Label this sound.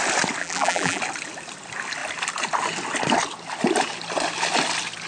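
dog splashing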